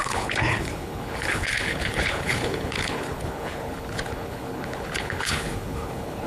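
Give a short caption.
Bible pages being turned and handled at a pulpit microphone: a series of short paper rustles and crackles over a faint steady hum.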